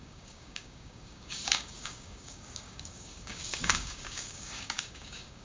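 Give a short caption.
Sheet of origami paper being folded and creased by hand: several short, soft rustles and crinkles.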